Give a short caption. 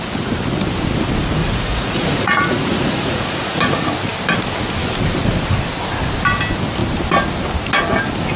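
Wood fire crackling in a steel fire ring, with scattered sharp pops.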